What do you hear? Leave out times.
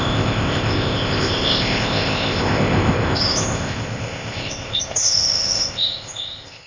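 Tropical forest ambience: a steady hiss with faint bird calls.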